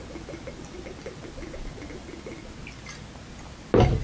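Liquor trickling faintly from a bottle into a metal jigger, then a single sharp knock near the end as the glass bottle is set down on the counter.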